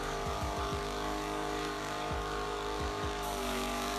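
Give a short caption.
Dodge Charger's V8 held at steady high revs in a burnout, its rear tyres spinning in place on the pavement.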